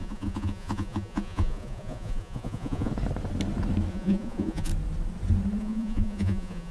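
Soft rustling and scattered small clicks right at the microphone, as the camera brushes against a sleeping cat's fur, over a low uneven rumble.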